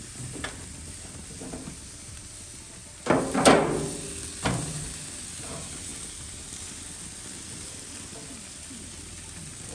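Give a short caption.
Jerk chicken sizzling steadily as it cooks over the heat.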